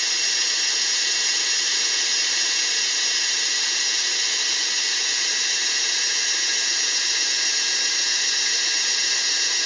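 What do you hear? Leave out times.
Lego Technic variable-pitch propeller spinning at speed under electric power: a steady high-pitched motor and gear whine over a steady rush of air from the blades.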